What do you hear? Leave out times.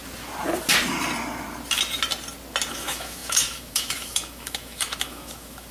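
Scattered metallic clinks and scrapes as a chainsaw muffler and its small hardware are handled by hand.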